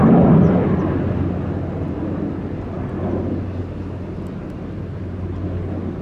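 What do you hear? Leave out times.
Low pass of a Dassault Mirage 2000 fighter's single M53 turbofan jet engine.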